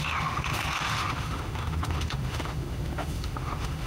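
Near quiet inside a car: a faint low steady rumble with a few small clicks and rustles.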